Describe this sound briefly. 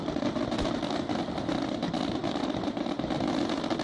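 Pirotecnica San Severo aerial firework shells going off in a dense barrage, bursts following so closely that they merge into a continuous rumble with crackle.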